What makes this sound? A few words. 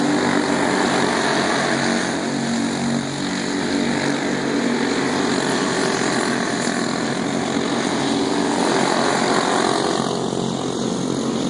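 go-kart engine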